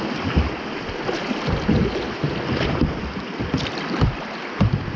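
Kayak paddle strokes splashing in river water, a low splash about once a second, over the steady rush of moving water.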